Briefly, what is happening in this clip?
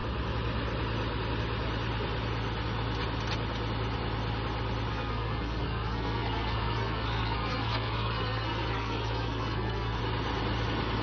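Hino R260 bus's six-cylinder turbo-diesel engine running steadily: an even, low drone with no revving.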